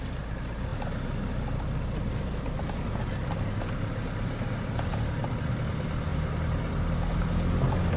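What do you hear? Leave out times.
Car engine and road noise heard from inside a moving car, a steady low hum over rushing noise.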